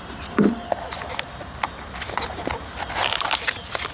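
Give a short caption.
Handling noise from a plastic hard case and its packing: irregular clicks, scrapes and rustles as foam inserts and card user guides are lifted out, with a few sharper knocks.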